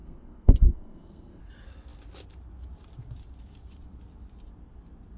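Two loud, dull thumps close together about half a second in, from a handheld desk microphone being handled and put down, followed by a few faint clicks and a soft rustle.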